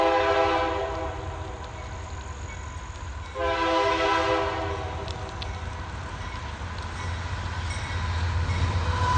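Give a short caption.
Air horn of a Union Pacific GE diesel locomotive sounding two long blasts and a short one.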